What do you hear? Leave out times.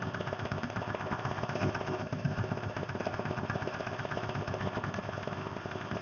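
Fishing boat's engine running steadily, with a fast even beat.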